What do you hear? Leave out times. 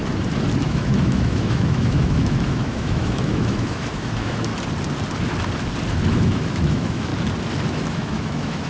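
Steady heavy rain with low rumbles of thunder that swell and fade several times.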